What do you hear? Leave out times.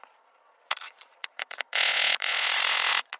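Leather tooling: irregular bursts of rustling and scraping as hands and sleeve move close over the work, with a few sharp taps of a mallet on a steel stamping tool.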